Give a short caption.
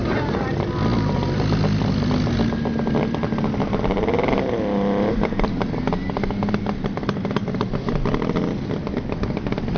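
Old Japanese motorcycles riding slowly past, their engines running and revving with a steady exhaust rumble.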